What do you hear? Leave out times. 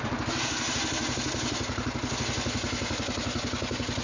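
A homemade engine-driven table circular saw running steadily as a rain tree log is fed through the blade. The engine's even chugging runs under the blade's high cutting noise, which swells and eases several times as the log advances.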